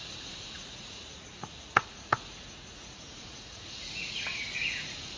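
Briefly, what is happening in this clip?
Short, sharp wooden taps and knocks, irregular and in clusters, as sharpened wooden stakes are worked into the soil to form a pot stand. A steady high insect drone goes on underneath.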